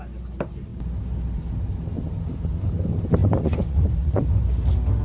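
Wind buffeting the microphone as a steady low rumble that grows stronger about a second in, with a short run of cleaver chops cutting cabbage on a wooden board a little past halfway.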